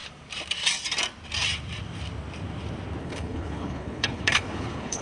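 Metal clinks and scraping as a perforated metal plate sitting on a granite block is handled, a cluster of sharp clinks about a second in and a couple more near the end, over a low steady rumble.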